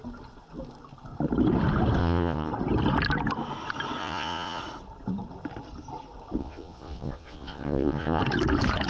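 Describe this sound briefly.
Scuba diver breathing through a regulator underwater: a hissing inhale through the demand valve.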